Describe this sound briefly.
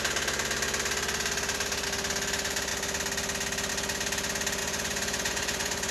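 Chinese 168F single-cylinder air-cooled diesel engine running steadily, with a knocking diesel clatter, during its break-in run.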